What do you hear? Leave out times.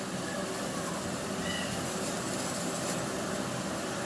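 Steady low rumbling background noise that holds at an even level throughout.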